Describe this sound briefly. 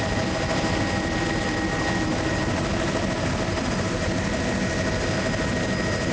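Steady drone of a light aircraft's engine heard from inside the cabin in flight: a dense low rumble with several steady whining tones above it, unchanging throughout.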